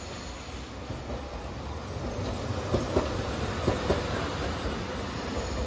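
Hiroshima Electric Railway 800-series tram, car 811, rolling past close by on street track. Its low running rumble swells as it passes, with a few clacks from the wheels midway.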